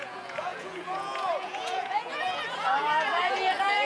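Many high-pitched young voices shouting and calling over one another, a babble of children's chatter that grows louder in the second half.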